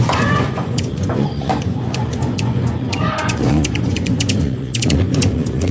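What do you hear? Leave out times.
Hummingbirds at feeders chipping and twittering.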